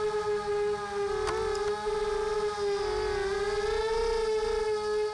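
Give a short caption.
SunnySky brushless motors and propellers of a mini quadcopter whining in flight, heard from the onboard camera, the pitch dipping and rising with throttle changes.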